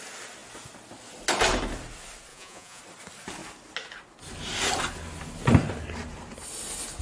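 Indoor handling noises: a few knocks and thumps, loudest about five and a half seconds in, between rustling as a padded jacket is taken off.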